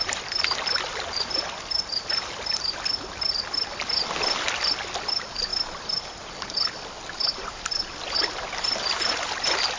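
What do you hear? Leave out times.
Water swishing and splashing along the hull of a small wooden boat moving across a lake.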